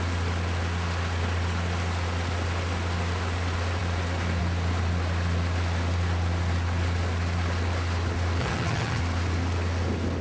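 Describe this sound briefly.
A boat's motor running with a steady low drone, under a constant hiss of water and wind as the boat moves along.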